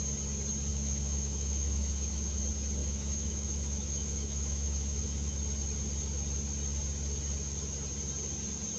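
Steady drone of a Dash 8 Q200's twin Pratt & Whitney PW123 turboprop engines and propellers, heard inside the cockpit in flight, with a steady high whine over a deep hum that dips slightly near the end.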